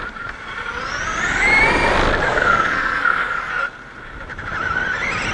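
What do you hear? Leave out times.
Traxxas E-Revo Brushless RC monster truck driving, heard from on board: the brushless electric motor's whine rises and falls in pitch through several bursts of acceleration and slowing, over a rushing noise from the drivetrain and tyres.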